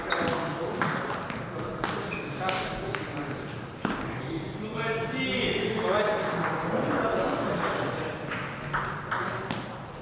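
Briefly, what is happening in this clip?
Table tennis play: the celluloid ball clicking off rubber paddles and bouncing on the table in repeated rallies and serves, with voices talking throughout.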